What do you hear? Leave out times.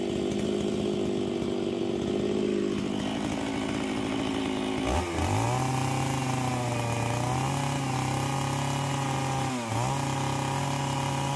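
Stihl MS 660 two-stroke chainsaw idling steadily.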